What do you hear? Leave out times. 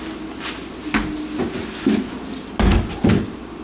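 Irregular knocks and thuds of cardboard board books being pulled off and pushed back onto a wooden bookshelf by a toddler's hands, about a dozen separate bumps with no steady rhythm.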